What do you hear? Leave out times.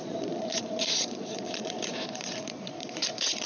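Sticker packet wrapper being torn open and crinkled by hand, in several short crackly bursts.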